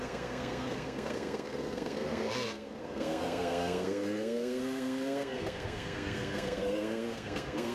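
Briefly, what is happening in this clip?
Dirt bike engine running hard under the rider, its revs climbing and dropping back several times as it accelerates along the track.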